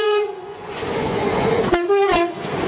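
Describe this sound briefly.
British passenger trains sounding two-tone horns: repeated high–low blasts in several clusters, with the rumble and wheel clatter of passing trains between them. There are abrupt breaks where one clip cuts to the next.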